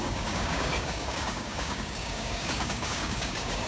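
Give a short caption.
Long freight train of boxcars rolling past close by: a steady rumble of steel wheels on rail, with repeated clacks as the wheels cross rail joints.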